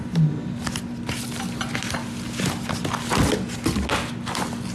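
Glossy paper brochure pages being handled and turned, with crinkling rustles and several sharp clicks and taps, the loudest about four seconds in. A faint steady hum runs underneath.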